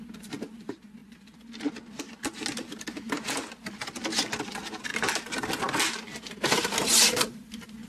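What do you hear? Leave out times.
Stiff clear plastic figure packaging crinkling and clicking as it is handled and pulled open, in several spells with short pauses between them.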